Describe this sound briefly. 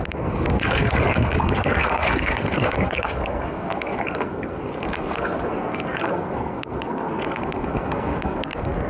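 Sea water washing and sloshing steadily, with scattered sharp clicks from handling a spinning reel and rod.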